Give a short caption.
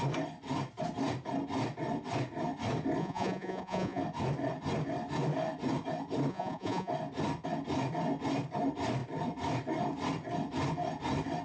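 Farrier's rasp stroked back and forth over an ash axe haft, shaping the wood.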